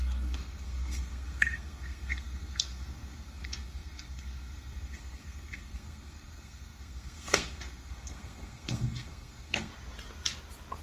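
Scattered faint clicks and light taps as thin wires and a helping-hand clip are handled and positioned on a small LED circuit board, the sharpest about two-thirds of the way through, over a low steady hum.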